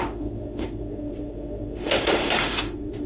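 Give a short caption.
Hands setting paska dough into a paper baking form on a floured wooden board.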